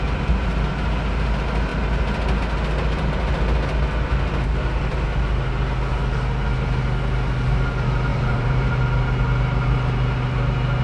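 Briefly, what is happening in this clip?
Volkswagen T1 bus's rear air-cooled flat-four engine running while driving, heard from inside the cab as a steady low drone mixed with road noise.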